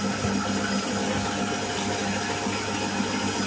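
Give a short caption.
Metal lathe running steadily.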